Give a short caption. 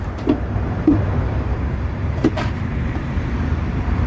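Plastic engine cover of a Suzuki DF2.5 outboard being pressed into place and latched: a string of sharp plastic clicks and knocks.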